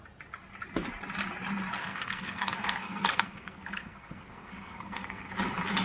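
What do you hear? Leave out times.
Bachmann OO-gauge Jubilee class model steam locomotive running along the track.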